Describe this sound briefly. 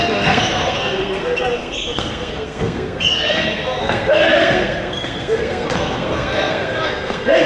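Futsal game in a gym: players shouting to one another, with the ball thudding off feet and the hardwood floor, all echoing in the large hall.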